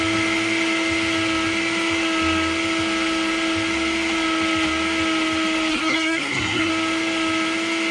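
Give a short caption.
Vitamix Pro 750 blender with a 20-ounce personal cup blending a smoothie.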